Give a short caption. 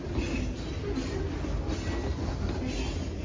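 Freight train's open-top hopper cars rolling past close by: a steady low rumble of steel wheels on rail with irregular clanks and rattles.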